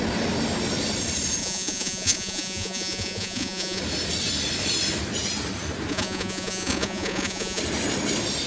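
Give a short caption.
Freight cars, covered hoppers and tank cars, rolling past close by on a curve: a steady rumble of steel wheels on the rail, with high-pitched wheel flange squeal coming and going as the wheels grind through the curve.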